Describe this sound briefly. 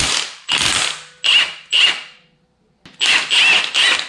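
Cordless impact wrench hammering in about seven short bursts.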